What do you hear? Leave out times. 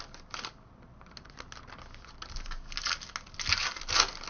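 Foil trading-card pack wrappers crinkling and tearing as packs are opened, with cards clicking and sliding as they are sorted and stacked. It comes in three bouts of crackling, with quieter handling between them.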